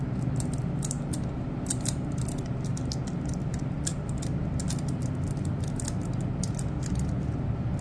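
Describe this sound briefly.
Long acrylic nails and crinkly nail transfer foil being rubbed and pressed onto a plastic nail tip.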